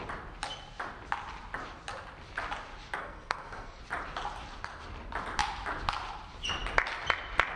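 Table-tennis ball clicking off bats and table. The clicks are scattered at first, then from about six and a half seconds in become a fast, even rally of about three to four clicks a second.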